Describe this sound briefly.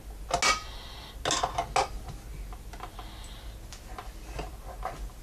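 Metal hand tool clicking and clinking against the pipe fittings on a pancake air compressor's regulator as a fitting is tightened.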